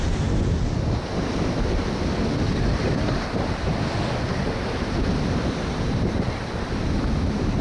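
Ocean waves surging and breaking against the boulders of a rock jetty, with wind buffeting the microphone; a bigger wave washes in near the end.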